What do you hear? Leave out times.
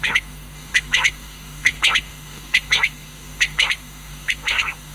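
Common quail calling.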